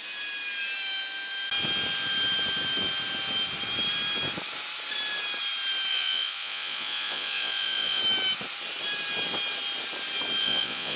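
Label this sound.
router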